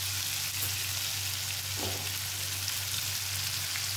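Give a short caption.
Marinated chicken pieces sizzling steadily as they shallow-fry in hot ghee, with a few faint clicks from a utensil.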